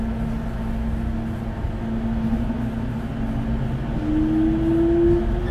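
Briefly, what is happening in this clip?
Running sound of a JNR 475-series express-type EMU, heard from the vestibule of the motor car: MT54 DC traction motors and 19:80 gears whine over the rumble of wheels on rail.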